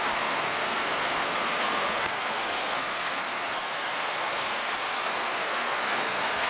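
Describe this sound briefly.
Heavy rain pouring down steadily, a dense, even hiss that neither builds nor fades.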